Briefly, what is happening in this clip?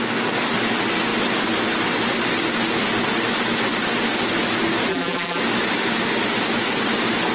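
Steady rushing and splashing of water pouring from a PVC inflow pipe into a round turtle rehab tank.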